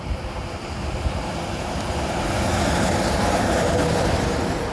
Soundscapes > Urban
Bus moving at 25 mph (1)
Bus moving at 25 miles per hour: Rusty sound of gravel on the road, revving engine, street background sound. Recorded with Samsung galaxy A33 voice recorder. The sound is not processed. Recorded on clear afternoon winter in the Tampere, Finland.
Bus, Street, Traffic